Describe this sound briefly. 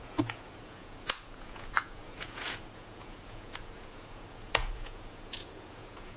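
Handling of new clothes: fabric rustling.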